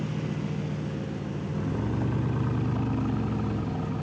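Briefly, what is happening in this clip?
Aston Martin DBX prototype's engine running at low speed, steady and low.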